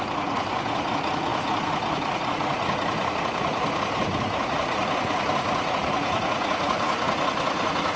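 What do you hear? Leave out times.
Front-discharge concrete mixer truck's diesel engine idling steadily, heard up close.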